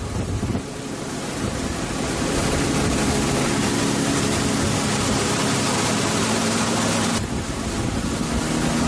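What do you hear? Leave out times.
Wind buffeting the microphone and water rushing past a moving motorboat, with the boat's engine droning underneath.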